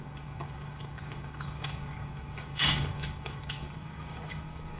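Close-up eating sounds of people eating rice and stir-fried pork with their hands: faint scattered mouth clicks and smacks, with one louder sharp click about two and a half seconds in.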